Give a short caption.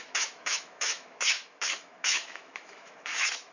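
Freshly sharpened kitchen knife slicing through a sheet of printed paper to test the edge.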